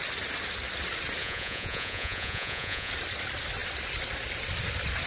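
Spring-fed runoff stream flowing, a steady even rush of water. A few low knocks near the end.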